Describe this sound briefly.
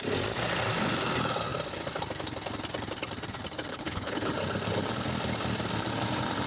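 Mercury 25 hp two-stroke outboard motor.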